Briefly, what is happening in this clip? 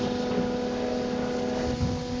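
Injection moulding machine cycling while making thin-wall in-mould-labelled containers.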